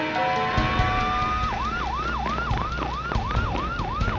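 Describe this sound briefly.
Police car siren sounding a slow wail.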